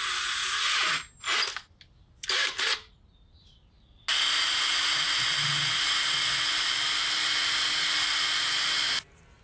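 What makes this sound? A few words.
drill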